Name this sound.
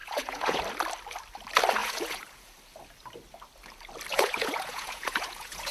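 fish splashing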